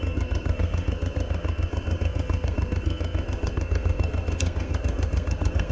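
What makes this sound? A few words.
machine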